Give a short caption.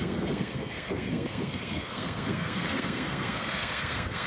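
Coast Guard HH-60J Jayhawk helicopter running on the ground, its twin turboshaft engines and rotors making a steady, loud noise.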